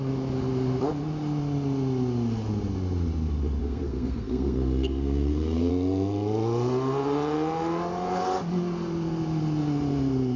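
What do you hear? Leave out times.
Kawasaki Z750's inline-four motorcycle engine revving hard under acceleration and deceleration.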